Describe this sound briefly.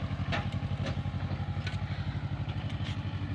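Ursus tractor's diesel engine running steadily with a fast, even pulse while towing two trailers loaded with hay bales.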